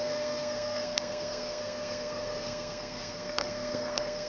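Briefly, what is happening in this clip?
Steady hum of a running 2011 Jeep Patriot with its 2.4-liter engine, heard from inside the cabin, carrying a single held tone.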